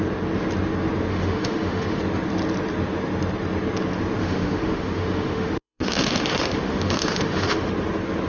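Plastic cling wrap crinkling and light clicks of a plastic spatula as soft dough discs are lifted and set down on a wrapped cutting board, over a steady low hum. After a brief dropout, a louder run of crinkling and scraping lasts about two seconds.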